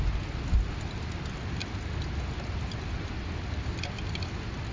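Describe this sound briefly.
Wind rumbling on the microphone over a steady outdoor hiss.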